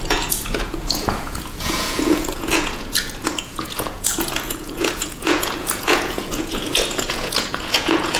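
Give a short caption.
Close-miked wet chewing of fresh blackberries: a dense run of short juicy clicks, pops and squelches with lip smacks.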